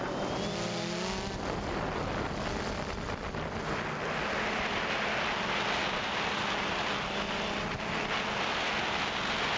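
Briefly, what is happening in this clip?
DJI Phantom 2 quadcopter's motors and propellers buzzing in flight, heard from the GoPro it carries.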